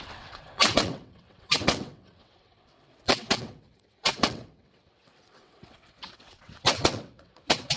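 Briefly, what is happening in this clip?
Semi-automatic AR-style rifle fired at targets.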